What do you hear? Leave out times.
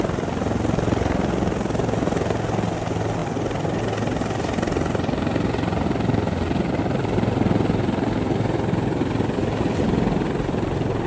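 Rescue helicopter hovering close overhead: its rotor and engine make a steady, loud noise.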